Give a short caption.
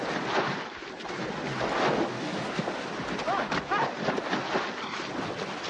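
Heavy splashing and churning of water as tigers and people thrash in it, a steady dense roar of spray throughout.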